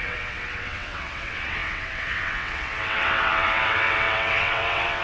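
Motorboat engine running steadily while towing an aquaplane, getting louder about three seconds in.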